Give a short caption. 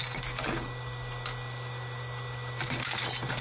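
Clinks, knocks and rattles of objects being handled on a workbench, in two bursts.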